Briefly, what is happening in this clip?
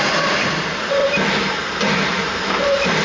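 LNER J15 0-6-0 steam locomotive No. 7564 hissing steam.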